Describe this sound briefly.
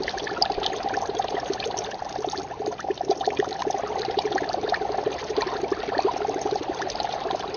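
Steady bubbling and trickling of aquarium water, full of small crackles.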